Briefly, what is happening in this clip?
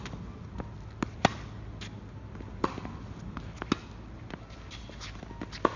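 Tennis rally on a hard court.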